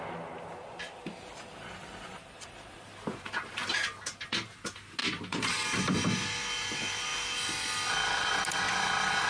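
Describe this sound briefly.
Clicks and knocks of an air hose fitting being handled and a plug being pushed into a wall socket.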